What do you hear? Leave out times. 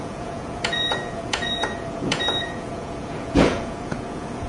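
Honeywell HCE322V ceramic tower heater's control panel beeping as its buttons are pressed.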